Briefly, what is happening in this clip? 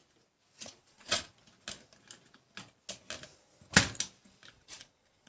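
Irregular clicks, taps and knocks of hands working on a dismantled LCD monitor's metal frame and circuit boards, with a few sharper knocks spread through.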